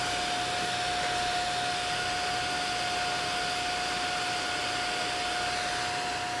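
Small cooling fan on the LED light's heat sink running steadily: an even airy whoosh with a steady mid-pitched tone through it.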